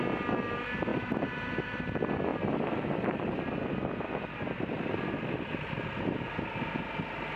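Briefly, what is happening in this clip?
Bobcat 853 skid steer's diesel engine running steadily as the machine drives and turns, its pitch rising and falling a little.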